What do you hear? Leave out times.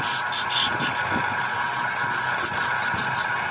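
Wood lathe spinning a large wood blank with a steady motor hum and whine while a turning tool cuts it, the scraping hiss of the cut and spraying shavings coming in stretches with short pauses.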